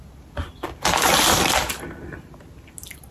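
A crinkly chip bag rustling for about a second, preceded by a single light click.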